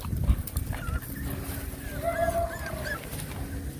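Young puppies whining and squeaking: a drawn-out whine of about a second near the middle, with short rising-and-falling squeaks before and over it, above a low rumbling noise.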